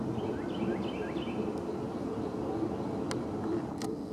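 Steady outdoor background noise with a low hum, with a bird giving three short chirps in quick succession about a second in. Two sharp clicks come near the end.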